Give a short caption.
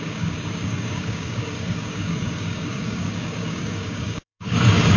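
Steady rushing noise of a wok of soup boiling on the stove, with the kitchen range hood fan running.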